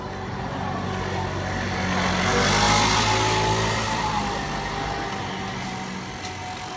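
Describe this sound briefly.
A motor vehicle passes close by.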